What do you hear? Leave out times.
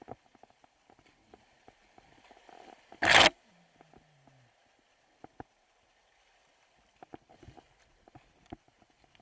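A kayak and paddle moving through a creek riffle: scattered knocks and taps of paddle and boat.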